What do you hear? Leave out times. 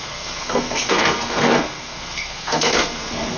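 Ribeye steak sizzling in a lidded frying pan, a steady frying hiss, with scattered knocks and clatters of kitchen utensils being handled.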